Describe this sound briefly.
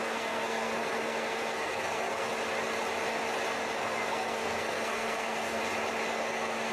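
Countertop electric blender running steadily at full speed with a constant motor hum, blending mint, coriander, green chillies and yogurt with water into a chutney.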